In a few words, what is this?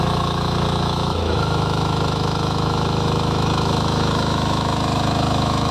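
power weeder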